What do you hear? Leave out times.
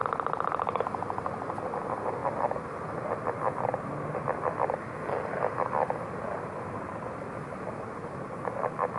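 Northern leopard frog calling.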